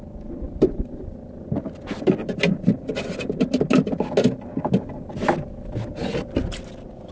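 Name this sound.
boat deck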